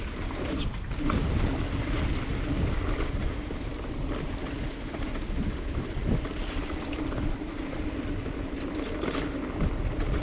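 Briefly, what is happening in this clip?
Wind rushing over the camera microphone and the tyres rolling on a dirt trail as a mountain bike, an Evil Insurgent, rides downhill. Frequent knocks and rattles come from the bike running over bumps and rocks.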